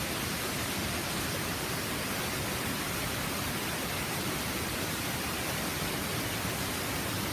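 Steady, deep rush of a waterfall in heavy flow, its water pouring over the drop and churning through the foaming cascades below.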